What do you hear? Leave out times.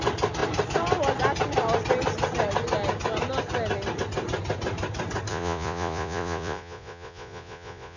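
Engine of a palm-fruit milling machine running steadily with a rapid, even pulsing beat.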